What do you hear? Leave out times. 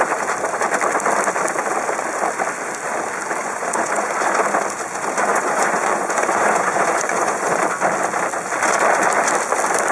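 Thunderstorm rain and wind.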